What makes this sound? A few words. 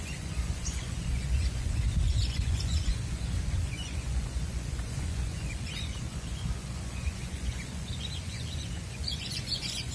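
zebra dove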